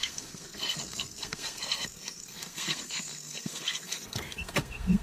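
Spinning reel being cranked against a hooked fish, a dense run of fine clicks and rattles with rustling handling noise on a chest-mounted camera. Near the end a rapid row of short high beeps sounds, with a few heavy thumps.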